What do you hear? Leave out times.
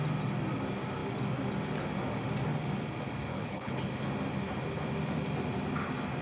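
A steady low rumbling drone from a projection show's soundtrack, played over speakers.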